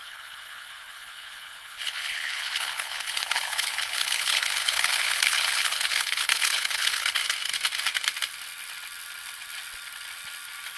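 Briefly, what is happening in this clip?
LEGO Power Functions shredder running.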